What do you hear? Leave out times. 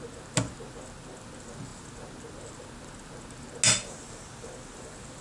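About seven short, sharp clicks and knocks at uneven spacing against near silence.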